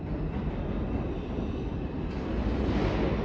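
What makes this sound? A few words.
subway train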